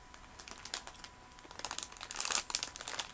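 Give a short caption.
Plastic sweet packets crinkling as they are rummaged through and handled.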